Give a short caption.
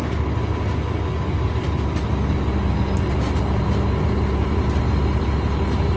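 Caterpillar C13 ACERT diesel engine and ZF Ecomat automatic transmission of a 2009 NABI 40-SFW transit bus, heard from inside at the back while the bus drives.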